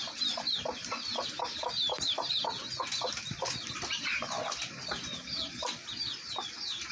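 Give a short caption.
Poultry-yard birds calling: a continuous stream of high, quick downward chirps.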